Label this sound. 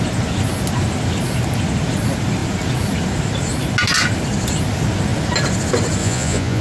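clatter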